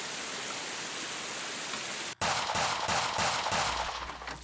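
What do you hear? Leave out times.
Scattered single gunshots.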